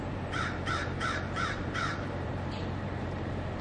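A bird calling: five short calls in quick succession, about three a second, in the first two seconds, over a steady low hum.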